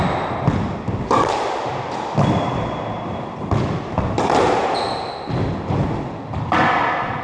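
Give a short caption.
A squash rally.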